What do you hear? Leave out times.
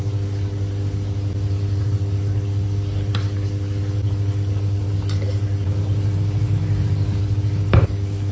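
Steady low electrical hum.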